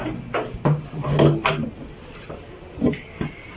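A few scattered knocks and clinks as a stainless steel mixing bowl is lifted off a water-bath pot and handled, the loudest about a second in.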